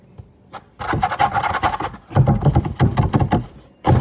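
Rapid knocking and rattling of a paint bottle handled at a tabletop for a couple of seconds, then one loud knock against the table near the end.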